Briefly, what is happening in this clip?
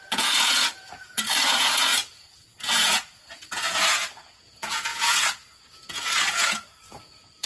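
Repeated scraping strokes of a hand tool.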